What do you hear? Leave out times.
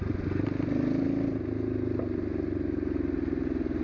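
Asian Beast 250 dirt bike's engine running under way through its loud exhaust, the note rising and falling with the throttle.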